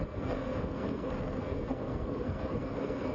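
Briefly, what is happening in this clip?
Steady riding noise of a mountain bike heard from a camera mounted on the bike or rider: a constant rushing of wind on the microphone and tyres rolling.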